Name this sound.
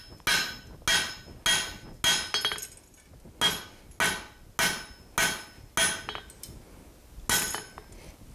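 hammer on anvil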